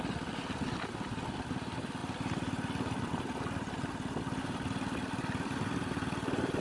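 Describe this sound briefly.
Motorcycle engine running steadily at cruising speed, with rattling and bumping from riding over a rough dirt track.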